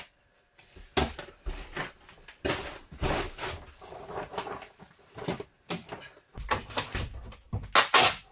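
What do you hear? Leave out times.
Old wooden boards being pulled loose and shifted about: irregular knocks, scrapes and clatters of wood.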